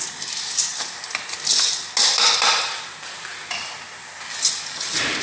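Soaked rice tipped from a metal colander into a stainless steel stockpot, the colander clinking and knocking against the pot. The loudest knocks come in a quick cluster a little over two seconds in.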